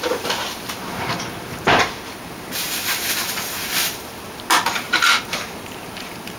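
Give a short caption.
Ragdoll cat licking its lips and nibbling at cat cake in a stainless steel bowl: scattered soft mouth clicks and smacks.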